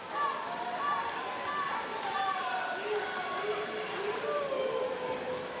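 Spectators shouting and cheering for swimmers in a race, many voices calling over each other with drawn-out rising and falling yells, over a steady wash of noise.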